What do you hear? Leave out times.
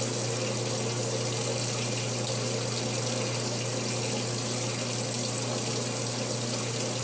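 Whirlpool top-loading washing machine filling with water: a steady rush of water into the tub over a low, even hum.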